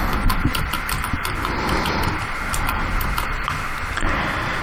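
Typing on a computer keyboard: irregular light key clicks, a few a second.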